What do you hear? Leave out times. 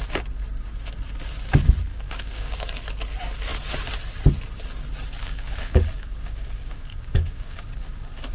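Plastic stretch wrap being peeled, torn and crinkled off a bed's linear actuator, rustling irregularly throughout. Several sharp knocks.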